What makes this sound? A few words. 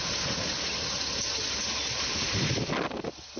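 hiss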